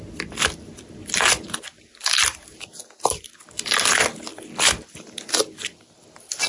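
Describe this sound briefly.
Hands kneading and squeezing soft slime mixed with clay, giving irregular sticky clicks, pops and squelches.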